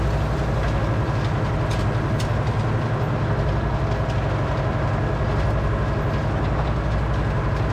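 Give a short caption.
Deutz DX90 tractor's air-cooled six-cylinder diesel running steadily under load, driving a PTO flail mulcher through grass, with scattered light ticks.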